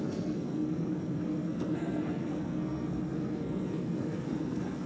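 Steady whirring of machine cooling fans with a constant low hum under it, and a faint tick of a hand tool about two seconds in.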